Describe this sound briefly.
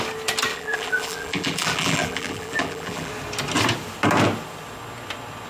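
Scattered light clicks and knocks in a small room over a faint steady hum.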